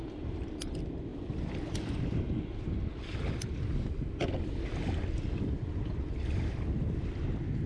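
Wind rumbling on the microphone over the wash of sea waves, with a few scattered sharp clicks.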